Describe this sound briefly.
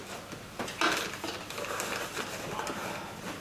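Scattered light clicks and taps of pliers and a plastic release ring working on the fuel line's quick-connector at the fuel rail.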